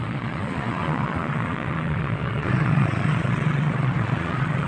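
Road traffic: cars driving past on a street, a steady low rumble of engines and tyres that grows louder a little past halfway as a car passes close.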